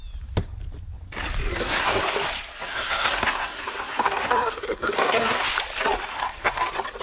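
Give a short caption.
Hand ice auger being cranked through slushy lake ice.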